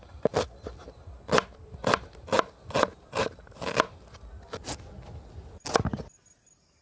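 Broad-bladed kitchen knife chopping a red onion on a wooden chopping board: about ten sharp chops at an uneven pace, stopping about six seconds in.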